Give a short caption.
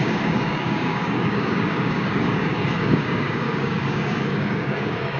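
Steady drone of the passenger ship KM Lawit under way, heard on its open deck: engine rumble mixed with the rush of wind and sea.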